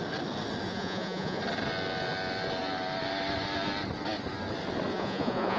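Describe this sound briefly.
Motorcycle engine running while riding, its pitch rising and falling with the revs.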